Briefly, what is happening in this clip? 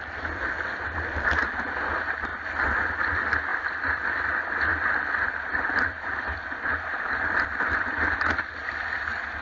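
Seawater heard at water level from a surfboard-mounted camera.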